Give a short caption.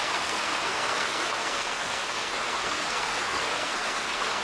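Shallow rocky creek rushing and babbling over a riffle of stones, a steady, unbroken sound of running water.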